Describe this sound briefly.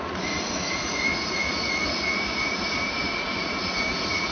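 A small electric motor whining steadily.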